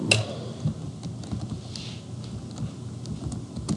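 Computer keyboard typing: scattered key clicks, coming faster near the end.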